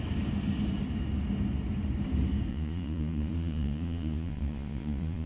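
Inside the cabin of an E6 series Shinkansen cruising at about 316 km/h: a steady, loud, low running rumble with a faint high-pitched hum above it.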